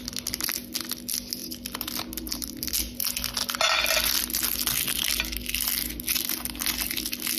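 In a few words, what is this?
candy wrapper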